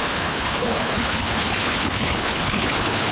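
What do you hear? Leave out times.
A small waterfall pouring and splashing steadily onto rocks and a pool, heard close up.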